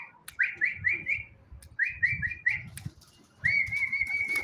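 A man whistling to call a pigeon in: three quick runs of short chirping whistle notes, then one long steady whistle. Near the end the pigeon's wings flap as it flies in to his hand.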